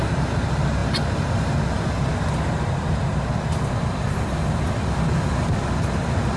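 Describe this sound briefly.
Car running, a steady low rumble heard from inside the cabin, with a couple of faint clicks.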